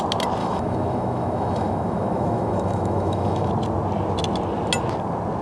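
A fillet knife cutting along a striped bass's backbone on a cutting board, with a few sharp clicks and taps of the blade, over a steady low background rumble.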